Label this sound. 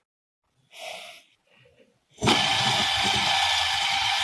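hand mixer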